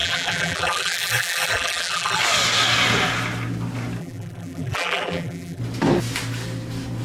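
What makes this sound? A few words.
miter saw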